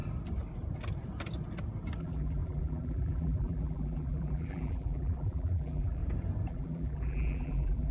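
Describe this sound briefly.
Pickup truck driving slowly through deep snow, heard from inside the cab: a steady low rumble of engine and tyres.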